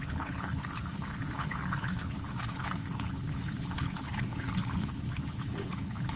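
Chicken sotanghon broth bubbling at a boil in a wide pot: a steady crackling bubble over a constant low hum.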